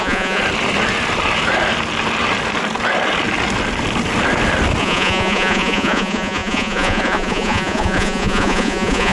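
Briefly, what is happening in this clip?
Mountain bike rolling fast down a dry dirt and gravel trail: tyres crunching over the ground, the bike rattling over bumps, and wind buffeting the microphone. Scattered knocks from hits on the trail.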